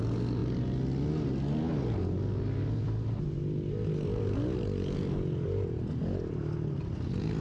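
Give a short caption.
Small pit bike engine heard from on board while racing, revving up and falling back again and again as the rider throttles through the dirt track's turns and straights, with another pit bike close ahead.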